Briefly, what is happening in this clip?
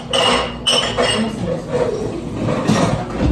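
Dishes and glassware clinking and clattering in an open dishwasher rack as it is pulled out and unloaded: a run of knocks and clinks.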